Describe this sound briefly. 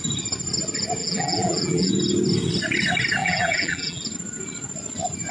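A mix of birds calling.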